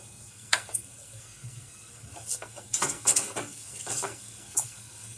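Steel spoon stirring the thick coconut-and-jaggery modak filling in a steel kadhai, scraping and clinking against the pan. A single sharp clink about half a second in, then a run of scrapes and clinks in the middle, over a steady low hum.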